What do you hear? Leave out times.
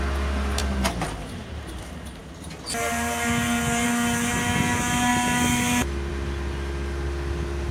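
Boatyard travel lift's engine running with a steady low hum.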